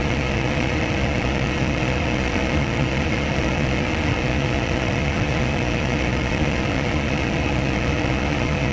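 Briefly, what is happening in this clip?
Cabin drone of a Piper PA-28 Archer's four-cylinder Lycoming engine and propeller, steady and unchanging during a descent on approach.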